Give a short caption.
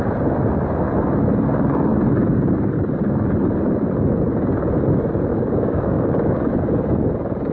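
Helicopter hovering low, its rotor and engine noise steady and loud, with wind buffeting the microphone.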